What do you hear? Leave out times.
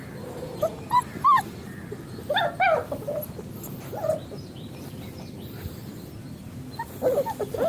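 Young puppies whimpering and squeaking in short, high whines, coming in scattered clusters with pauses between them.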